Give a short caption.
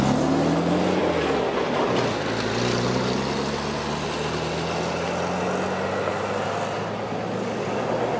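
A road vehicle's engine accelerating.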